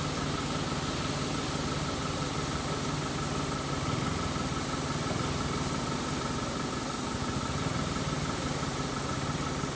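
Vehicle engine idling steadily: a low, even hum with a thin, steady whine above it.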